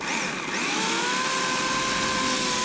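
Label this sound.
electric chainsaw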